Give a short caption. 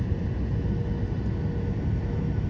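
Jet airliner cabin noise at a window seat beside the engine as the plane comes in to land: a steady deep rush of engine and airflow noise with a few steady whining tones over it.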